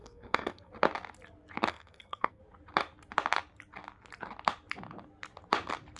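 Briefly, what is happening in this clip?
Close-miked chewing of hard, dry chalky bars.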